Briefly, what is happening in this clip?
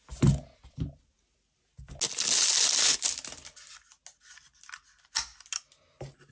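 Hands handling a laser pointer's foam-lined presentation box and its contents: scattered clicks and knocks with short bursts of rustling and scraping.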